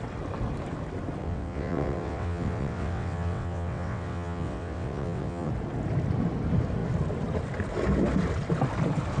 老梅海岸 Shimen Dist., New Taipei City - The sound of the waves